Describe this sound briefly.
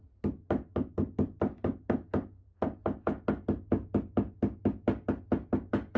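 Rubber mallet knocking push-on T-section edge trim into the edge of a furniture-board cabinet panel.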